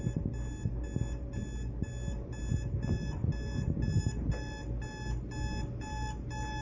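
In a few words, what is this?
phone alarm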